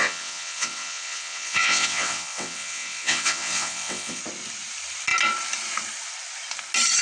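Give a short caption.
Chicken frying in a pot with a steady sizzle, while a spatula scrapes and knocks against the pot's metal sides many times during stirring.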